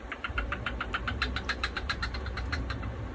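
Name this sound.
cockatiel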